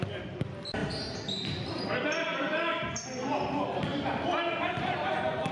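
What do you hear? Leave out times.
Live basketball game sound in a gym: a basketball bouncing on the hardwood court amid players' indistinct shouts and chatter, echoing in the hall.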